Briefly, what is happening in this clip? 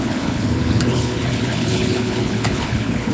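Broccoli and sliced meat stir-frying in a pan, sizzling steadily as they are tossed and stirred, with a few sharp clicks of the spatula against the pan.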